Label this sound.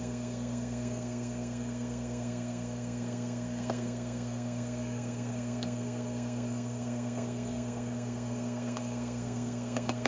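hum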